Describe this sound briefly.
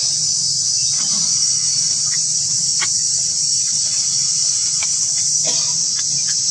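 A steady, high-pitched chorus of insects that runs unbroken, over a low steady hum.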